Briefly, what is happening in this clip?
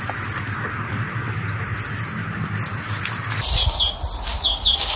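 Outdoor ambience of small birds chirping in short, very high-pitched phrases, repeated several times, over a rustling patter.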